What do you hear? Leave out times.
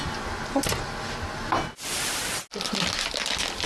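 A few scattered knocks and clicks of kitchen utensils and dishes being handled.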